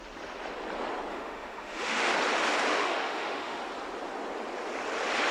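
Rushing water noise that swells twice, about two seconds in and again near the end, like ocean waves washing.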